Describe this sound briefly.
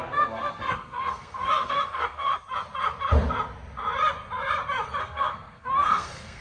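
A brown hen clucking in a quick, steady run of short repeated notes.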